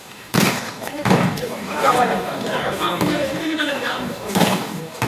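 Sharp smacks of a volleyball being hit during a rally, four in all: a pair about half a second in and a pair near the end. Players' voices call out between the hits.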